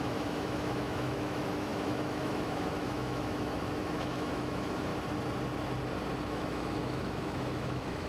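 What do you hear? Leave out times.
Diesel engine of a Unimog snow-plow truck running steadily as the truck drives slowly, pushing snow with its front plow blade.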